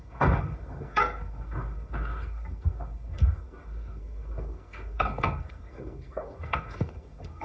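Irregular knocks and clatter of cookware and utensils, a couple of strokes a second, while boiled hens are lifted out of their pot and handled. A low steady hum runs underneath.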